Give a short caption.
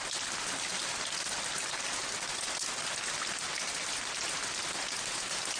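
Steady rain with a patter of individual drops.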